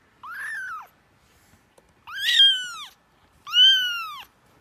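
A kitten meowing three times, high-pitched, each meow rising and then falling in pitch; the second and third meows are louder than the first.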